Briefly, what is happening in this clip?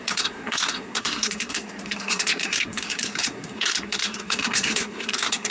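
Small gel polish bottles clicking and clinking as they are picked up and set back down on shelves, many light taps in quick succession over a faint steady hum.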